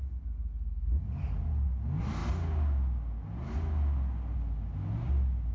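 1982 Chevrolet Camaro Z28's V8 engine heard from inside the cabin, the revs swelling and falling back three times over a steady rumble.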